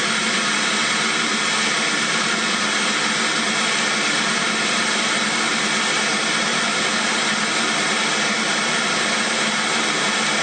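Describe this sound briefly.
FSD audio Standart 165 V 6.5-inch pro-audio midrange speaker playing a steady hiss-like noise test signal at constant level, with almost no deep bass in it. It is being run for a loudness measurement.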